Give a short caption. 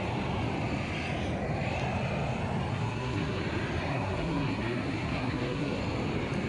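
Propane weed burner torch burning steadily: a loud, continuous rushing of the flame, its tone slowly sweeping up and down.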